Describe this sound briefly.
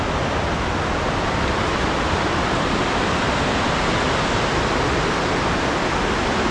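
Steady rushing of a fast mountain river's rapids: an even roar of water with no breaks.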